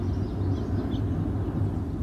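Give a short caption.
Small birds chirping in short, repeated calls over a steady low hum.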